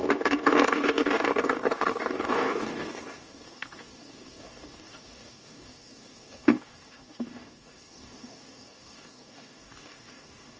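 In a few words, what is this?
running water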